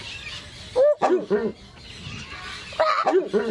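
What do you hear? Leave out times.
Horned screamer calling.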